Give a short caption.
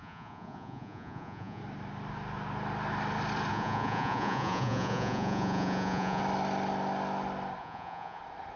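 A 1981 Chevrolet Corvette C3's 350 V8 approaches and drives past.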